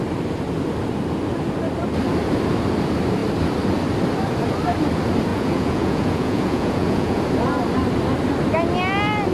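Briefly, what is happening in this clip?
Waterfall.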